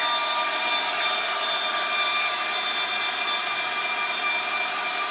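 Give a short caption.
Drive motors of a Trespa-and-aluminium five-axis CNC machine moving its axes at steady speed: a constant whine of several pitches held together.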